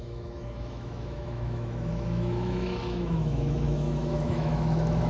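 An engine running with a steady hum, growing louder as it comes closer; its pitch shifts about three seconds in.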